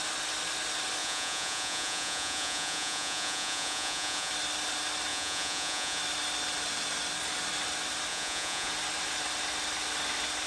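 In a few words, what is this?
cordless drill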